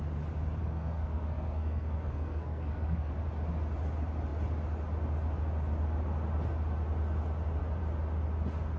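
Steady low hum and whoosh at a Tesla Supercharger V2 while a Tesla Model 3 fast-charges, with a few faint ticks near the end.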